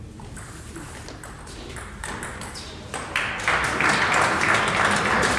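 Table tennis ball clicking off bat and table during a short rally, a few separate clicks. About three seconds in, spectators break into applause that runs on.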